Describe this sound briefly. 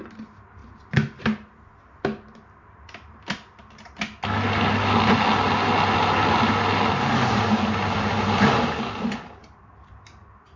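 A few sharp clinks and knocks as the spoon and the blender lid are handled.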